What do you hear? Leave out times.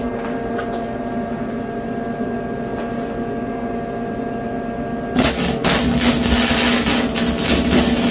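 Wire-feed welder arc crackling and sputtering on steel tubing in two runs.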